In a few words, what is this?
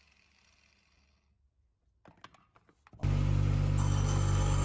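angle grinder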